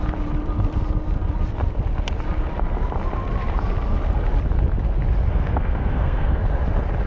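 Wind buffeting the microphone over a low, steady rumble of fat tyres while riding an e-bike. A faint motor whine fades out about halfway through, and there are a few small clicks.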